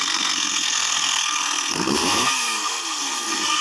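Two-stroke Stihl chainsaw running hard at high revs, its engine pitch dipping and climbing back up about two seconds in.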